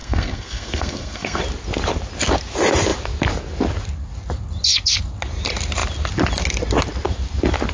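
Footsteps on brick paving as a person walks a small terrier on a leash, an uneven run of soft steps. About four and a half seconds in come two short, high hissing sounds.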